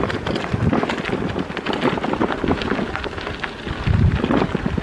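Bicycle tyres rolling over a bumpy gravel path: a steady crackle of small irregular clicks. Low rumbles of wind buffet the microphone at the start, about four seconds in, and near the end.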